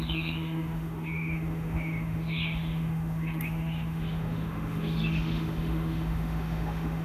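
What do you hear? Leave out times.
Songbirds calling, among them a northern cardinal: short chirps and a few falling whistled notes.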